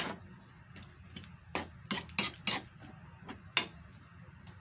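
Cooking ladle clinking and knocking against the side of a metal pan while stirring a coconut-milk stew: irregular sharp clinks, bunched together around two to three seconds in.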